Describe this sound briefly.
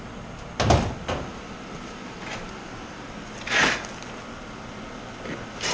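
Wooden boards and metal parts being handled and shifted around a storage cabinet: a string of separate knocks, clunks and scrapes.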